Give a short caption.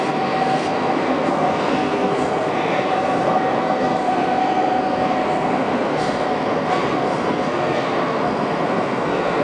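Moscow Metro subway train running between stations, heard from inside the car.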